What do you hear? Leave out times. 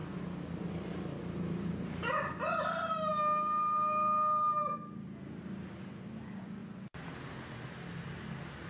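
Brahma rooster crowing.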